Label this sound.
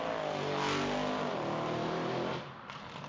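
car exhaust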